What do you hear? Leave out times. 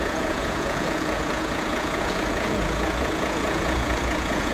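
A concrete mixer truck's diesel engine running steadily amid city street noise, with people talking.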